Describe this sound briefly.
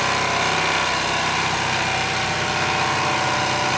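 Wilesco D20 toy steam engine running on live steam.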